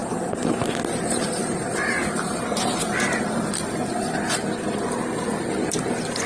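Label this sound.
crow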